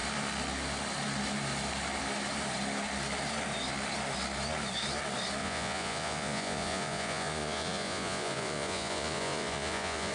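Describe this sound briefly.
Large six-rotor crop-spraying drone with 75 cm propellers hovering.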